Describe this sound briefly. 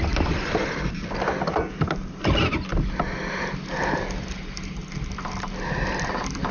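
Baitcasting reel being cranked through a retrieve.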